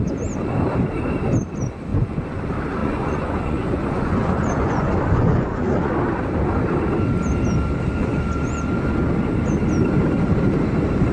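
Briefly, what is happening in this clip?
A moving vehicle's steady road and wind noise, a continuous rumble and hiss.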